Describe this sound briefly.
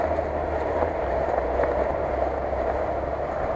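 Off-road vehicle engine running steadily under load, with a low rumble as the vehicles drive through snow.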